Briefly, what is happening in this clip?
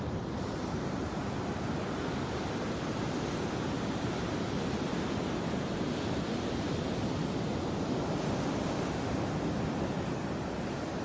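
Pacific Ocean surf breaking and washing up a sandy beach: a steady rushing hiss that swells gently now and then.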